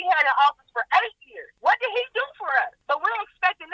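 Speech only: a person talking continuously, sounding thin as over a telephone line.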